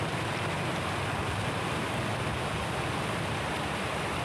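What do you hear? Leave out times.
Steady rushing hiss of a fountain's water jets splashing, with wind buffeting the microphone in a fluctuating low rumble.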